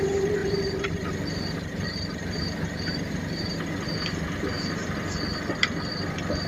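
Crickets chirping steadily in the dark, short high chirps about twice a second, over a low steady hum, with a faint click near the end.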